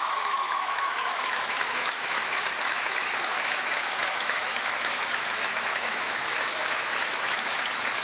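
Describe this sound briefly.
Audience and contestants applauding steadily.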